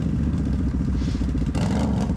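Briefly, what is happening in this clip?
ATV engines running close by, idling and revving.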